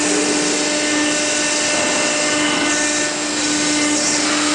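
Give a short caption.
Stone-engraving CNC router spindle running steadily, its bit grinding a relief into a marble slab under a water coolant spray: a constant whine over a hissing grind.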